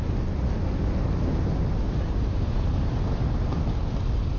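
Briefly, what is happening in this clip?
Steady low rumble of a vehicle on the move, road noise mixed with wind on the microphone.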